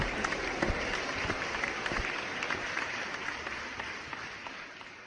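Audience applauding, a dense patter of many hands, fading out over the last couple of seconds.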